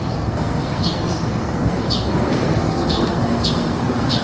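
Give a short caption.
Small birds chirping in short, high notes over a steady outdoor hum.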